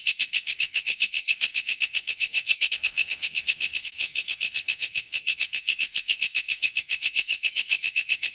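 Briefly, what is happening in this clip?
A walang kecek bush cricket (katydid) calling.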